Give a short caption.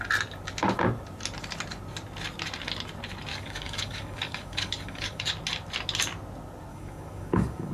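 Hand-tool handling on a drill-press feed handle: runs of quick, small metallic clicks as an open-end wrench works the nut on the handle's red grip, with a few louder knocks in between.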